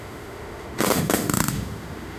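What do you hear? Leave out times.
Rowdy Dragon 99-shot consumer firework cake firing.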